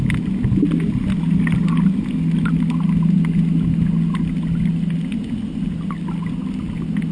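Underwater sound picked up by a GoPro Hero 2 in its waterproof housing: a steady low hum with scattered short clicks and ticks.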